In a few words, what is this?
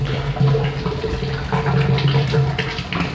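water flow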